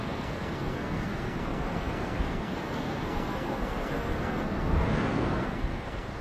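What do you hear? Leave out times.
Ocean surf washing onto a sandy beach, a steady rushing noise.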